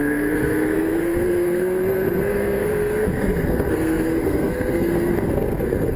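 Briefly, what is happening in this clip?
TVR AJP 4.5-litre V8 racing engine heard from inside the cockpit at racing speed, its pitch climbing under acceleration and stepping down at gear changes.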